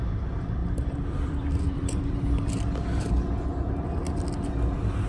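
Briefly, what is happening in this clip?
Footsteps on gravel, irregular small crunches over a steady low rumble.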